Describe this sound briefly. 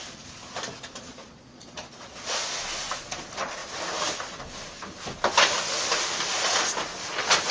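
Hands rubbing and smoothing a self-adhesive wall wrap onto a wall.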